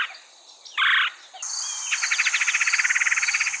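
Red-bellied woodpecker calling: two short rolling churrs about a second apart, then a rapid, evenly pulsed trill lasting about a second. A steady high insect buzz runs underneath.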